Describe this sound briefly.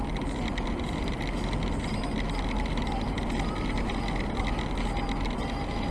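Steady road and engine noise inside a moving car's cabin: an even rumble and tyre hiss with no sudden changes.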